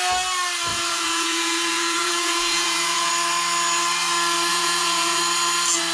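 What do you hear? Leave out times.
Knocks and clicks of handling.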